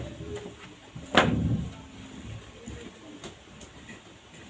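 Eating rice by hand from a steel plate: fingers mixing and scraping the rice against the plate. One sharp knock about one and a half seconds in, and a lighter click near three and a half seconds.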